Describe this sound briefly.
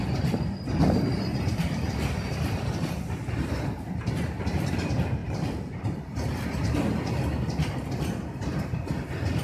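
BTPN petroleum tank wagons of a freight train rolling past close by: a steady rumble of steel wheels with a clatter of knocks as the bogies cross rail joints.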